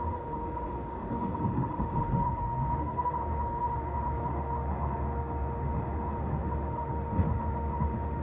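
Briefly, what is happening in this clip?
A diesel railcar running at speed on the Ōminato Line, heard from inside the carriage: a steady low rumble of wheels on rail, an even high whine held throughout, and a click now and then.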